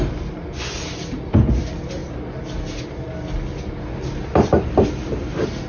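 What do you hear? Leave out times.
Electric milk frother heating and whisking milk with a faint steady hum. Several sharp knocks and clatters sound over it.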